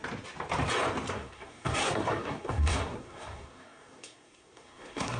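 A few separate clattering knocks about a second apart, each dying away briefly.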